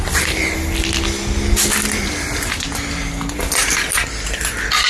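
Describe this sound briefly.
Footsteps over scattered debris and litter, with sharp clinks and clatters.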